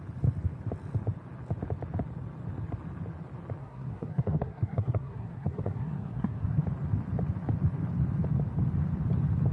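A vehicle on the move: a low, steady engine drone with many irregular knocks and clicks, growing louder.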